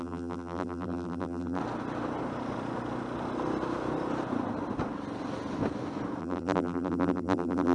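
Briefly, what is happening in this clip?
Yamaha XT600E single-cylinder motorcycle engine running steadily under way.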